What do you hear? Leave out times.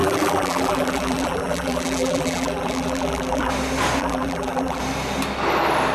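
WEISS WBL290F bench lathe running while cutting a thread on brass stock: a steady motor and gear hum.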